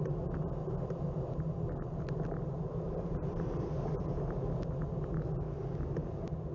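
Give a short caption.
Steady wind rush and buffeting on a bicycle-mounted camera's microphone, mixed with road bike tyre noise on asphalt while riding at speed, with scattered small clicks from road bumps.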